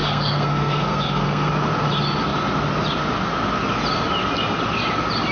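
A distant chorus of Brood II periodical cicadas making one steady, even drone. Birds chirp briefly and irregularly over it, and a low hum fades out about halfway through.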